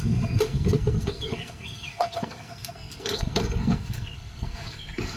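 Open-air village ambience: a low rumble like wind on the microphone, faint bird chirps, and a few sharp clicks, the loudest about two seconds in.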